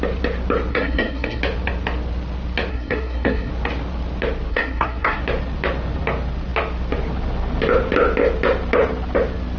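Utensil clicking and tapping against a mixing bowl, several irregular taps a second with a louder flurry near the end, as cake batter is scraped and poured out of the bowl into a cake tin. A steady low hum runs underneath.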